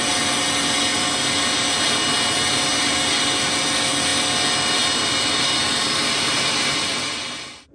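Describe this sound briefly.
Electric meat grinder running steadily as it minces pork neck and onion, a continuous motor hum whose pitch shifts slightly a couple of times as the load changes.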